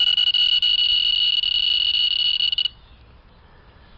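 Alpha particle detector's audio counter sounding a high beep for each count, at so fast a rate that the beeps run together into an almost continuous tone, which cuts off suddenly about three seconds in. The high count rate marks strong alpha activity from the radon daughters (polonium-214) collected on the metal lid held at the probe.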